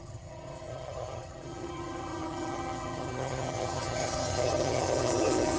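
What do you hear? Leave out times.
Diesel locomotive's multi-chime air horn sounding long blasts for the grade crossing.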